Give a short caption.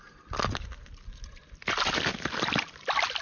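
A small brook trout splashing and thrashing in the water of an ice-fishing hole as it is hauled up through the ice.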